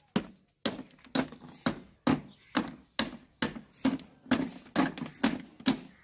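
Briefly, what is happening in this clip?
Wooden pole pounding and breaking ice inside a metal tin, crushing it for an ice-and-salt freezing layer.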